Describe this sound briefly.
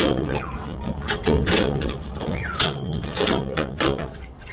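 Hand pop-rivet tool squeezed on aluminum pop rivets in an aluminum frame.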